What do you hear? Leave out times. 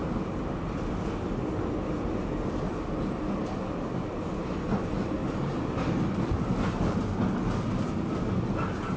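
A tram running along its tracks.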